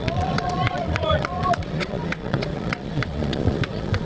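Players' shoes and the ball on an outdoor basketball court: a string of sharp, irregular taps and footfalls, over a steady low hum.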